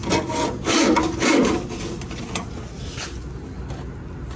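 Corrugated plastic split wire loom scraping and rasping in about five quick rubbing strokes as it is worked along a bundle of wires, loudest about a second and one and a half seconds in, then dying down to faint handling sounds.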